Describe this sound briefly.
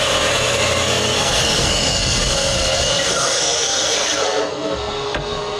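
Miter saw crosscutting a white oak board.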